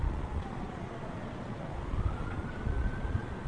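Slow wailing siren, its pitch sliding down, then up, then slowly down again, over a steady deep rumble.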